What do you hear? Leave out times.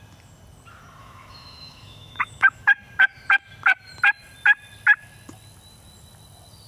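Turkey yelps.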